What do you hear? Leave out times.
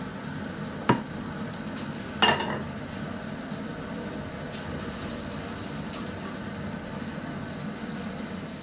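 Eggs and vegetables sizzling steadily in frying pans over gas burners.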